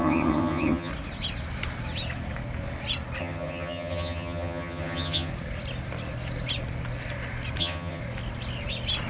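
A goat bleats once, a long call that steps up in pitch and lasts about a second and a half; a fainter short bleat follows about four seconds later. Birds chirp throughout.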